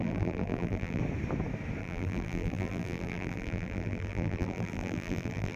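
Wind buffeting the microphone in a steady low rumble, with sea noise mixed in.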